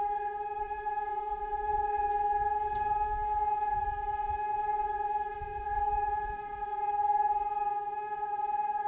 communication space skolska 28, air raid
air raid sounds every first wednesday in a month